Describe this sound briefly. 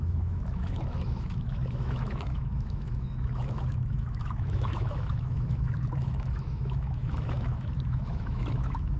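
Water splashing and swishing as someone wades through shallow water with a crab net, over a steady low rumble.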